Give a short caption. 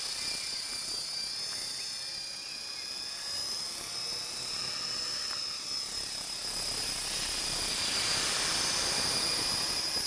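Align T-REX 450 electric RC helicopter, fitted with a five-blade main rotor and a four-blade tail rotor, flying: rotor noise under a steady high-pitched whine that wavers slightly in pitch, swelling and easing in loudness as it moves about.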